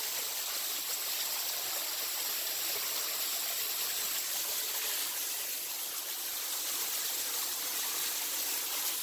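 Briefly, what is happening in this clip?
Steady rush of a small waterfall and the stream water running over rock.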